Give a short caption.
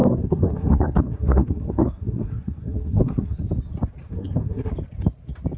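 Wind buffeting a phone's microphone in uneven gusts, a loud low rumble with many short surges.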